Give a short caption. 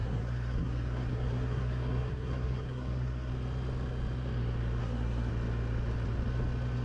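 Quad (ATV) engine running steadily while riding a trail.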